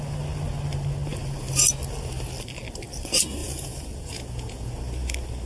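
Caulking gun clicking twice, about one and a half seconds in and again a second and a half later, as a bead of caulk is run around the flange of an exterior vent hood.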